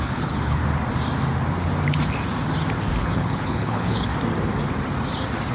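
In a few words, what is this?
bird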